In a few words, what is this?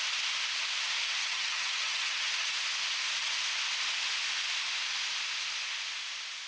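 steam pipe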